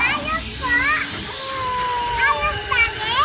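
Excited, high-pitched voices calling out: several short cries that rise and fall, and one longer held call in the middle.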